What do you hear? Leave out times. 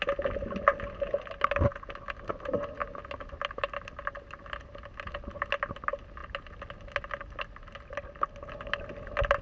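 Underwater sound picked up by a submerged camera: constant fine crackling clicks over water gurgling and sloshing, with a few slow swells of water movement.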